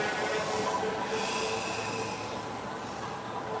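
Steady street-traffic noise from a large vehicle: a continuous rumble with a steady whine of several tones, easing off slightly near the end.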